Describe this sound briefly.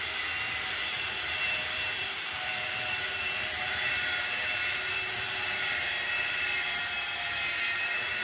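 Handheld electric rotary brush machine scrubbing sofa upholstery: a steady motor whine over the brush rubbing on the fabric.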